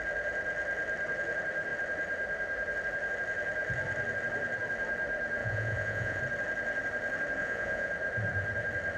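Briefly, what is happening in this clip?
A steady high-pitched tone held without a break over a constant droning hum.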